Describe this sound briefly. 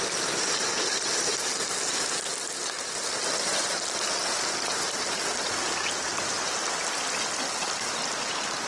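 Food frying in hot oil in a pan on a portable gas stove.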